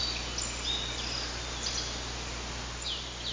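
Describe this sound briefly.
Songbirds singing in overlapping phrases of quick, high, downward-sweeping notes.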